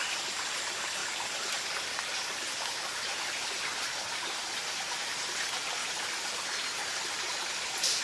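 A nearby stream running steadily, an even wash of water noise.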